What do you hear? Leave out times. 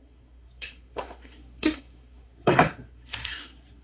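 Kitchen handling noises: a run of about nine sharp knocks and clicks as a lidded salt pot is put away in a wall cupboard.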